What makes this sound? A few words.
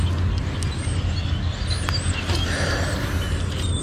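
water splash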